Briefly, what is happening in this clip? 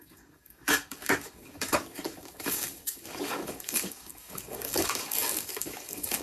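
Close handling of a boxed Funko Pop in a clear plastic protector: plastic film crinkling and tearing, and scattered clicks and taps of the plastic case.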